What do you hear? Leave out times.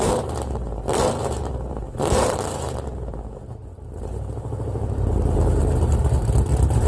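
Chevrolet Trailblazer SS's LS2 V8 running through newly fitted Speed Engineering headers and Y-pipe.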